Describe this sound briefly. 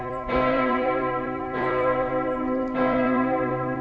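Münsterschwarzach Abbey's bell 2, the 2,100 kg "Hl. Benedikt" bell tuned to c1 and cast in 1950 by Karl Hamm, tolling alone.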